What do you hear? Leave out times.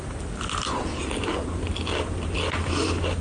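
A person chewing a mouthful of crisp lettuce salad close to the microphone, with irregular crisp crunches, over a faint steady low hum.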